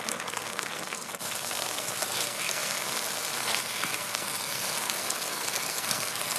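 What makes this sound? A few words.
cooking food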